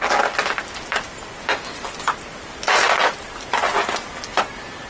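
Footsteps crunching in fresh snow: a handful of short, uneven crunches, the loudest about three seconds in.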